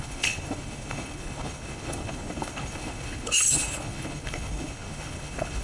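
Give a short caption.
Close-miked chewing of a mouthful of sautéed collard greens: soft, wet mouth sounds with many scattered sharp clicks.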